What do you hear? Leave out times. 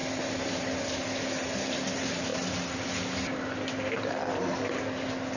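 Soft, wet squishing of fermented glutinous rice being tipped from a plastic container into a thick simmering sugar-and-coconut mixture, with a few small knocks. A steady low hum runs underneath.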